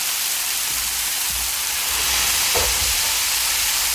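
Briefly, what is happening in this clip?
Smash-burger patties and potato wedges sizzling on a Blackstone flat-top griddle on high heat: a steady frying hiss.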